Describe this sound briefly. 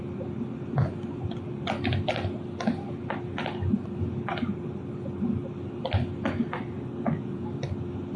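Fingers tapping and typing on a phone.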